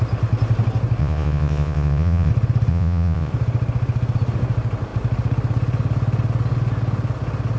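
Mitsubishi Fuso diesel truck engine running at low revs with a steady, even pulsing beat. It grows a little louder for a few seconds, then eases back slightly.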